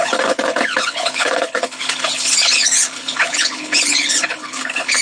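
Audio run at five times normal speed: voices shrunk into quick, high-pitched squeaky chatter, mixed with rustling and clicking from cheese being poured out of a plastic bag onto a pizza.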